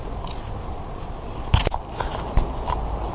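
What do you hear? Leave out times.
Small metal clicks and knocks of hand tools working the brake disc bolts on an e-bike hub motor.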